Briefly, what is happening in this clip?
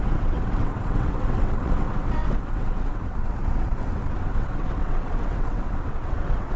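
Riding noise on the Honda Rebel 1100: wind rushing over the microphone, with the engine and tyres running underneath at a steady cruise of about 45 mph, easing off slightly.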